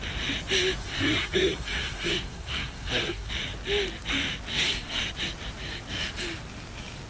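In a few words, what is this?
breathing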